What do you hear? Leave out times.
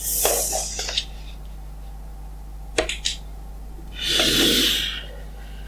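Hands handling iPhone 11 Pro Max packaging: cardboard box parts and the paper insert sliding and brushing over the table in three short swishes, with a couple of light taps in between.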